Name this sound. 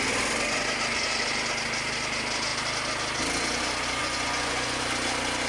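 sawmill engine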